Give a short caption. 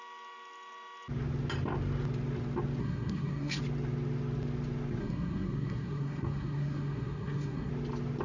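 Microwave oven running with a steady electrical hum, in two stretches with a quieter gap of thin steady high tones between them.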